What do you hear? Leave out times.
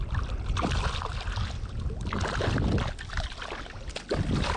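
Wind noise on the microphone.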